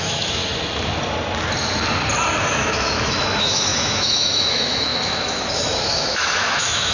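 Indoor basketball play echoing in a large gym: the ball bouncing on the hardwood court, sneakers squeaking in short high-pitched chirps, and players calling out.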